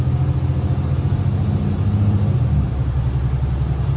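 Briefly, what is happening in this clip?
Cabin sound of a 2019 New Flyer XD60 articulated diesel bus driving at speed: a steady deep engine and drivetrain hum with road noise.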